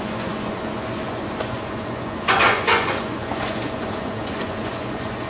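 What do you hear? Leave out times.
Restaurant kitchen sounds: a steady hum with a few short bursts of clattering dishes and metal.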